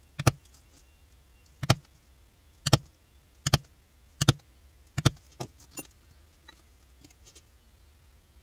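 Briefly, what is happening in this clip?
Mallet striking a leather punching tool through leather on a rubber work mat: a few light taps first.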